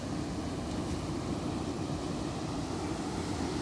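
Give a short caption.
Sea waves breaking and washing up a sandy beach against boulders: a steady rush of surf and foam.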